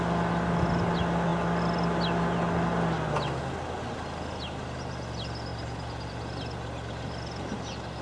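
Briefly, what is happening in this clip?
A vehicle engine running close by.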